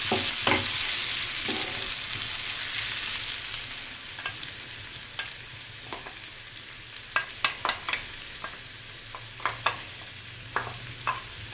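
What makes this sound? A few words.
frying food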